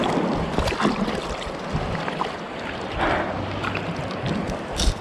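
Shallow seawater lapping and sloshing around a camera held at the surface, with a sharper splash about five seconds in.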